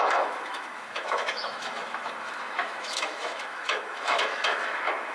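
Hand tools working on a rusted bumper bolt under an old truck: one sharp metallic knock just after the start, then scattered light clicks and knocks.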